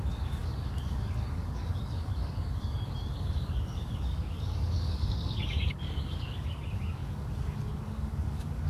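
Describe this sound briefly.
Songbirds singing in the woods.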